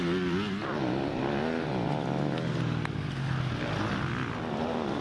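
Motocross bike engine revving up and down as the throttle is opened and closed, its pitch rising and falling every second or so. Two sharp clicks sound around the middle.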